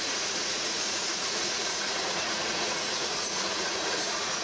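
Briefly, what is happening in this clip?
Freight train of covered hopper cars rolling past, steel wheels running on the rails with a steady, loud rumble and hiss.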